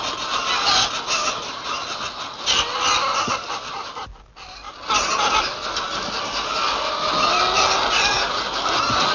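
A large flock of white chickens clucking and chattering all at once, many overlapping calls, with a brief dip in level about halfway through.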